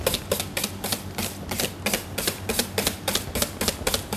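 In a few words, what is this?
whisk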